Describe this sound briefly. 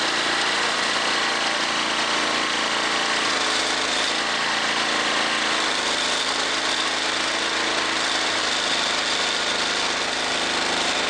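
Small engine running steadily to drive a hydraulic log splitter. Its pitch shifts a few times as the splitter works through a large log.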